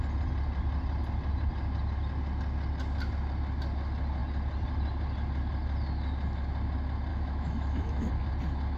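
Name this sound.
truck engine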